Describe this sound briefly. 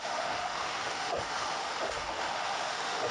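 Trail motorcycle engine running at low speed over rough ground, with a few sharp knocks from the bike jolting over bumps.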